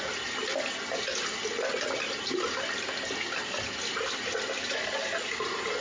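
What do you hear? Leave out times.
Bathroom sink tap running cold water that is splashed onto the face to rinse off shaving lather after the final pass.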